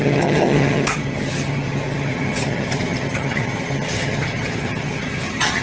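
Egg frying in a hot frying pan: a steady sizzling hiss with a few light clicks, loudest about half a second in.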